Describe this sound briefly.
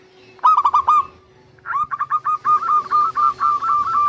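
A big-voiced local zebra dove (perkutut) cooing.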